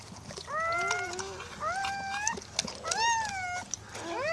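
Newborn Karakachan puppy crying: a string of about five short, high cries, roughly one a second, each rising then falling in pitch.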